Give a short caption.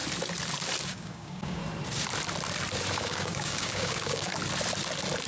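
Wet sand-cement chunks being crumbled and squeezed by hand into a basin of foamy water: gritty crunching and crumbling mixed with water sloshing and dripping, in irregular crackles with a few louder handfuls.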